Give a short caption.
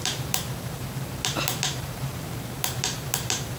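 Sharp clicks, many in quick pairs, repeating through the whole stretch from buttons being pressed on a handheld ceiling fan remote, over the low steady hum of a Harbor Breeze Platinum Wakefield ceiling fan running.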